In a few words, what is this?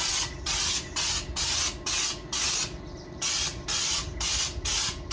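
spray gun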